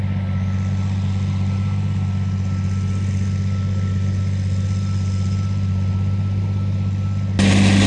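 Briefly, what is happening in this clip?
John Deere tractor's diesel engine running steadily under load while pulling a five-furrow reversible plough through the soil.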